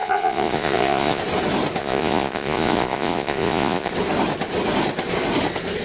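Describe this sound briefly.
Stadler electric multiple unit passing at speed, about 140 km/h. Its two-tone horn drops in pitch as it goes by.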